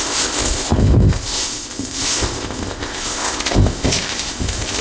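Rustling and handling noises, with a heavy thump about a second in and a sharper knock near four seconds, as a covering is fitted inside a car.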